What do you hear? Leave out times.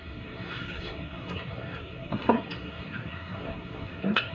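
Close mouth sounds of eating a ripe mango.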